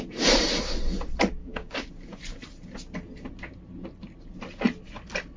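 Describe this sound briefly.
Close-miked chewing and wet mouth clicks of someone eating king crab meat.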